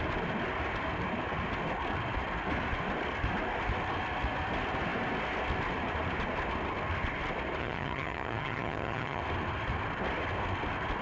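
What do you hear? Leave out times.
Toy electric train running steadily, its small motor whirring and plastic wagons rattling over the track, heard close up from a camera riding on the train.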